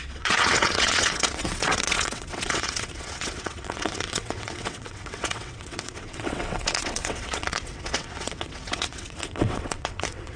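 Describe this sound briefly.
Hands crushing and crumbling chunks of dyed cornstarch in loose powder: soft crunches and crackles throughout.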